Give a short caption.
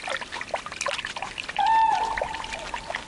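Wolf splashing through shallow bog water and lapping from a pool, with many short wet clicks and drips.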